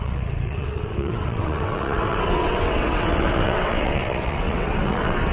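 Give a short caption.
Street traffic: motor vehicles running and passing on the road.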